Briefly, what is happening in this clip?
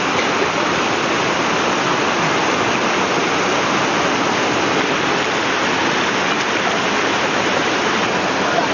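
Steady rush of a mountain waterfall cascading over rock, close by.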